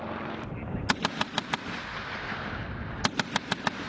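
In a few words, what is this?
gunfire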